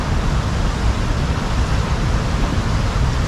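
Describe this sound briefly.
Waterfall rushing: a loud, steady roar of falling water with no breaks.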